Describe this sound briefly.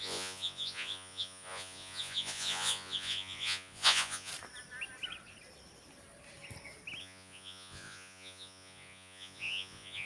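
Baby poultry peeping: many short, high-pitched cheeps scattered throughout.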